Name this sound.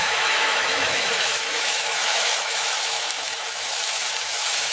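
sizzling pan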